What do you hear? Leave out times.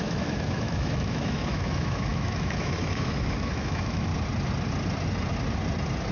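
Steady low rumble of motor-vehicle noise with no clear engine note, even throughout.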